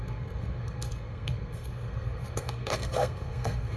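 Plastic Stabilo fineliner pens clicking and rubbing against one another as they are handled and slotted back into the elastic loops of a fabric pencil case, with a run of clicks in the second half, over a low steady hum.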